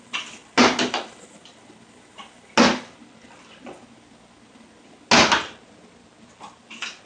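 A plastic water bottle with water in it, flipped and landing hard on a cloth-covered table: four sharp thuds about two seconds apart, each followed by a quick bounce or two.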